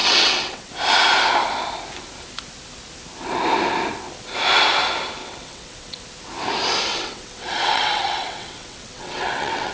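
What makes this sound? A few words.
breathing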